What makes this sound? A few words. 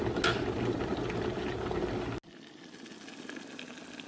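electric kettle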